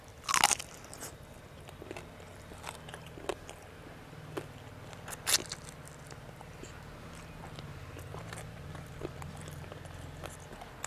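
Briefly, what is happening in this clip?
Close-miked chewing and biting of crunchy fried fish.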